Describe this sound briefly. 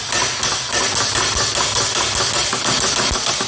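Aircraft magneto's impulse coupling snapping as a cordless drill spins it slowly on a test rig, sharp clicks over the drill's steady hum.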